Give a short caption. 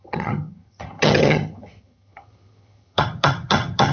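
Small hammer driving brass upholstery nails through leather into a wooden bellows board. A few separate knocks come first.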